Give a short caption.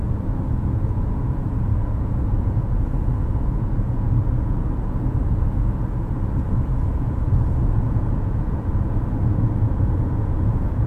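Cabin rumble of a 2022 Infiniti QX55 cruising at about 40 mph: steady road and tyre noise with its 2.0-litre variable-compression turbo engine underneath.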